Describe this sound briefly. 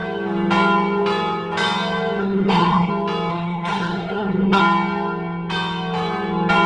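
Three swinging church bells (a peal in F3, slightly flat, cast by De Poli and Clocchiatti) ringing together in the Friulian swing style.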